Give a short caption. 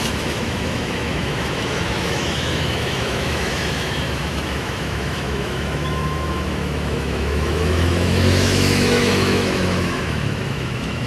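Street traffic going by.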